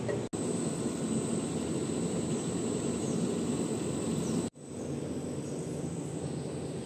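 Steady running noise of food-processing plant machinery, broken by two sudden cuts, about half a second in and about four and a half seconds in, after which a slightly different machine sound carries on.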